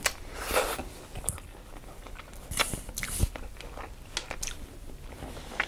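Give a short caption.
Close-miked chewing and wet lip-smacking of a person eating pork and rice by hand.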